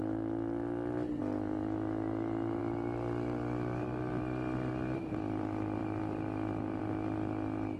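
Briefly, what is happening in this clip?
Benelli TNT 125's single-cylinder four-stroke engine under way, heard from the rider's helmet.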